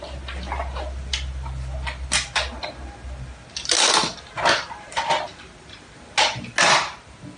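Hard plastic toy trucks knocking and clattering as they are handled and pushed together: a run of sharp knocks, the loudest about four seconds in and near the end. A low rumble runs under the first three seconds or so.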